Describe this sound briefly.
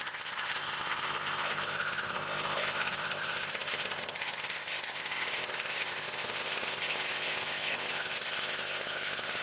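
Sing Tong STT155 small tractor's engine running steadily under load while it pulls a four-disc plough through the soil.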